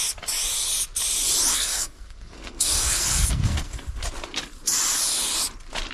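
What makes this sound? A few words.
spray can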